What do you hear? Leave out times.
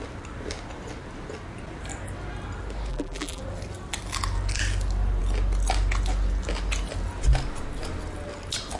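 A person chewing and gnawing a bone-in packaged green-chili chicken foot, with many small sharp crunches and clicks of skin and cartilage.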